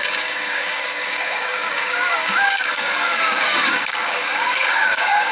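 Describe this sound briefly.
Craft knife slicing and shaving a white foam handle blank, the foam squeaking in short, irregular chirps that slide up and down in pitch.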